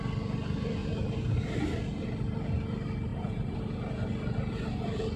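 A small canvas-covered goods vehicle is driving, heard from its cargo bed. Its engine runs at a steady, even hum with road noise.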